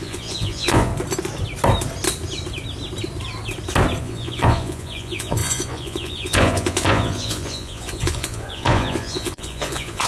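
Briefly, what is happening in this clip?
Hands rubbing and slapping seasoning into a whole raw chicken.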